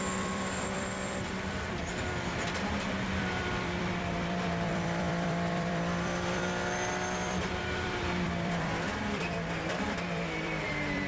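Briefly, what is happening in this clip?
Porsche 997 GT3 Cup's flat-six engine heard from inside the cockpit: held at high revs in sixth gear.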